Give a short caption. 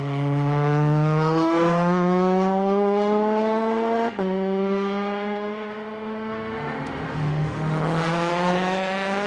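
Race car engines at full throttle on track, starting with a time-attack Mitsubishi Lancer Evolution.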